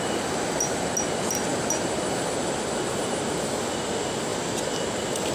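Steady rushing outdoor noise by a flowing river, with a constant high insect drone above it. A few short high chirps come about a half to one and a half seconds in, and a single tick near the end.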